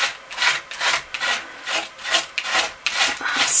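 A plastic palette knife scraping texture paste across a stencil laid on paper, in repeated quick strokes, about two to three a second.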